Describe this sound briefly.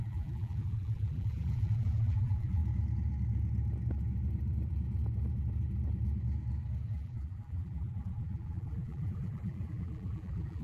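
383-cubic-inch LS1-based V8 running through a 3-inch true dual exhaust with Hooker Aero Chamber mufflers. It holds a steady, deep exhaust note that rises and falls slightly a few times.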